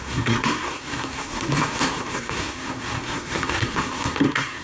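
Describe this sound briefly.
A rolling pin rolling pizza dough thin on a board, a soft rubbing run through with many irregular knocks and clicks; the dough sheet is also lifted and turned by hand.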